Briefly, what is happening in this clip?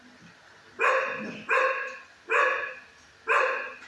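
Dog barking in runs of loud, sharp barks, a dense bout first.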